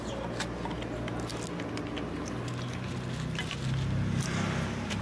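Steady low hum of an engine running, swelling a little about four seconds in, with scattered small clicks and taps over it.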